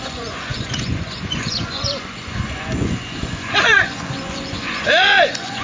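Two loud shouted calls from handlers urging a pair of Ongole bulls, each rising and falling in pitch, about three and a half and four and a half seconds in. Underneath is a steady low scraping and rumble from the stone block the bulls drag over gravel, with their hooves and the handlers' footsteps.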